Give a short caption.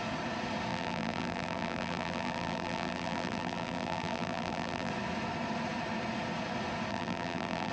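Handheld gas torch burning with a steady, loud hiss, its flame held on a seized, rusted-in bolt to heat it loose.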